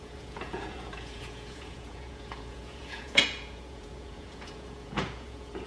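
Spatula scraping and tapping in a frying pan of eggs, with one sharp clink about three seconds in and another knock near the end, over a faint sizzle of the eggs frying.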